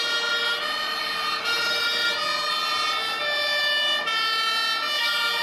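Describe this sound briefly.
Sirens of several fire engines sounding at once as they pass in a column.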